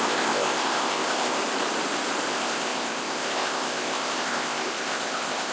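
Steady rushing of a rocky mountain stream, water running over rocks.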